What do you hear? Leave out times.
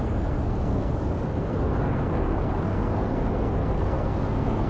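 Tandem paramotor trike's engine and propeller running steadily in flight, a loud unbroken drone heard from just ahead of the propeller cage.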